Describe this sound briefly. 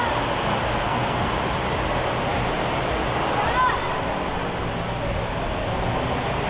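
Steady, indistinct chatter of a crowd in a large exhibition hall, many voices blending into a continuous din with no single voice clear.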